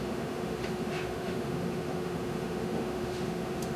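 Instron universal testing machine running steadily with a constant low hum as it slowly loads a steel-reinforced concrete beam in a quasi-static bending test. There is one sharp click right at the start and a couple of faint ticks later.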